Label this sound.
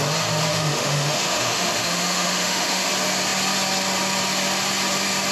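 blender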